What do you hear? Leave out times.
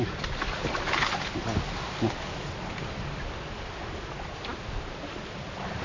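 Wind buffeting the microphone in uneven gusts, with scattered clicks and rustles from a wire-mesh fish trap being handled at the water's edge.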